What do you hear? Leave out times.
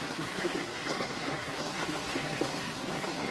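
Steady trickling of running water.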